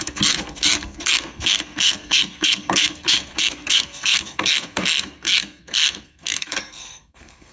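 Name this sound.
socket ratchet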